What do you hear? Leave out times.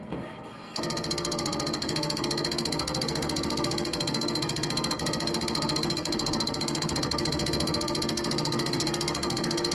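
Automated jetting dispenser, a Camalot NanoShot pump, firing dots onto a circuit board in fast succession.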